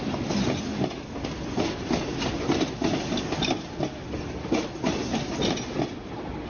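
Electric multiple-unit commuter train passing close by, its wheels clattering over rail joints and points in a run of irregular clacks over a steady rumble. The clacks thin out near the end as the last car goes by.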